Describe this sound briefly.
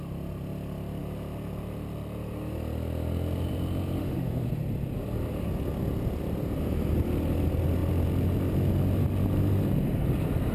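Motorcycle engine pulling away and accelerating.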